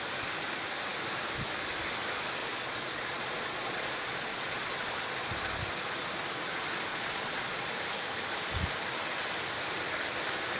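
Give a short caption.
Heavy rain pouring down steadily, an even unbroken hiss, with a few soft low thumps now and then.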